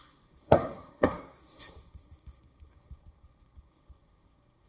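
A metal cooking pot and spoon knocking as simmered chopped onion is emptied out and spooned onto a paper towel: one sharp knock at the start, two more about a second in, then only faint light ticks.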